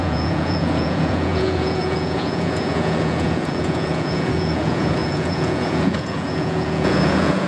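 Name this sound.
road milling machine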